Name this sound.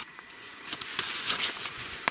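footsteps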